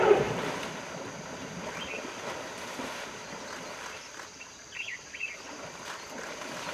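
Water sloshing and splashing as an African elephant wades through a shallow river, with one loud short cry right at the start. Two faint high chirps come about five seconds in.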